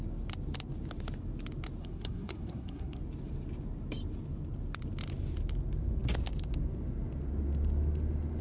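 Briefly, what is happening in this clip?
Inside the cabin of a moving car.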